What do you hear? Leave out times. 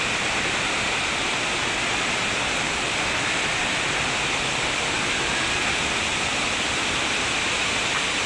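Steady rush of a waterfall and its rocky stream: an even, unbroken hiss of falling and running water.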